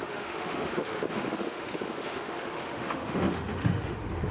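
Open-sided zoo road train running along a paved road: steady engine and rolling noise with scattered light rattles.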